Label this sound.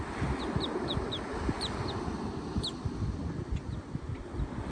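bird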